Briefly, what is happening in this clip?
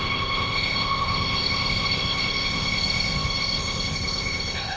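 RRX Siemens Desiro HC electric multiple unit braking into the station over the rumble of its wheels.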